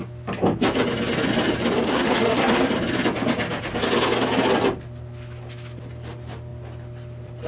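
A rag scrubbed back and forth by hand over the sheet-metal underside of a car body, wiping off black undercoating and tar residue. It is a rough, scratchy rubbing that stops about five seconds in, leaving a low steady hum.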